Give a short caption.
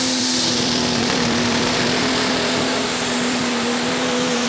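Turbocharged diesel engine of a John Deere Pro Stock pulling tractor at full power under load.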